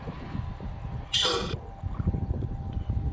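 Spirit box scanning radio frequencies, giving a choppy, crackling hiss with a brief louder burst of radio sound about one and a half seconds in.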